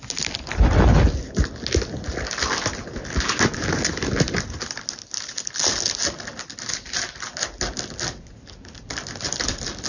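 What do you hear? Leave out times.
Clear plastic shrink-wrap being torn and peeled off a CD jewel case: irregular crinkling and crackling of cellophane.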